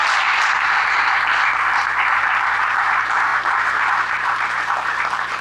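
Lecture-hall audience applauding, many hands clapping together, dying away gradually over the last couple of seconds.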